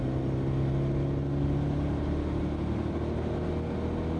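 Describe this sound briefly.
Audi 80 B4's 2.0-litre eight-valve four-cylinder engine pulling hard under full acceleration, heard from inside the cabin.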